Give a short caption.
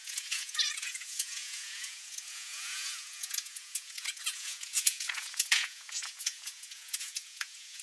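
Scattered clicks, clinks and short rattles of a portable car fridge and its tie-down straps being handled and unstrapped, sounding thin with the bass cut away.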